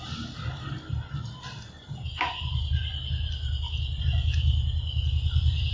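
Thick sambar simmering in a pan, with a low bubbling rumble and a steady high whine. About two and a half seconds in, a metal ladle clinks once against the pan.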